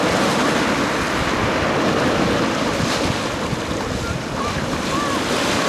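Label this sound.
sea waves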